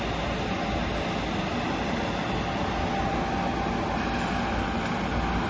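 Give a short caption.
Steady rushing hum of an aquarium exhibit hall, the kind made by tank pumps and ventilation.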